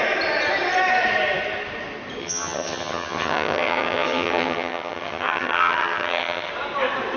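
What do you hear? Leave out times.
Futsal ball being kicked and bouncing on a sports hall court during play, with voices calling out, all echoing in the large hall.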